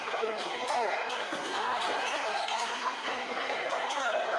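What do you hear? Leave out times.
A basketball bouncing on a hardwood gym floor under steady crowd chatter.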